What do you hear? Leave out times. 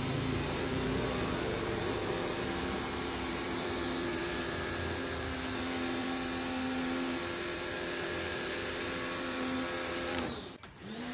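Electric high-pressure washer running, its motor hum under the hiss of the water jet spraying a car's doors and running board.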